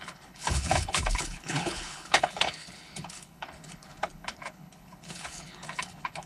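Scattered plastic clicks and rustling as hands handle dashboard trim and wiring connectors in a car's centre console, with a denser rustle about half a second in.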